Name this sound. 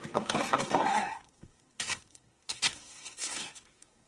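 aluminium foil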